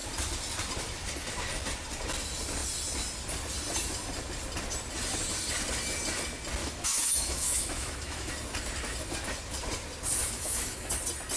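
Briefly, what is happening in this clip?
High-side gondola cars of a freight train rolling past, wheels clicking over the rail joints with brief high flange squeals.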